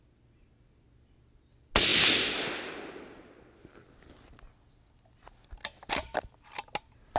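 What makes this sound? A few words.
rifle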